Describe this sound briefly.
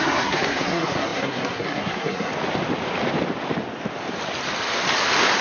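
Gusty wind on the microphone: a loud, steady rushing with rising and falling swells.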